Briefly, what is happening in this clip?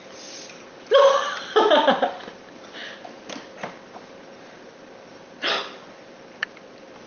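A small child's short, high-pitched wordless squeals.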